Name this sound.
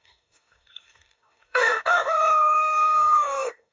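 rooster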